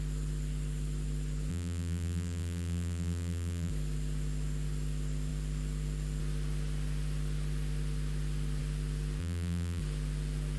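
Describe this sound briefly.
Steady electrical hum made of several low, evenly spaced tones, under a constant hiss.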